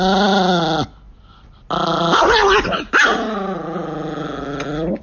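Chihuahua growling and snarling in three long drawn-out bouts, the last and longest about two seconds.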